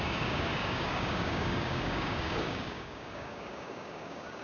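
City street ambience: steady traffic noise, which drops to a quieter background hum about three seconds in.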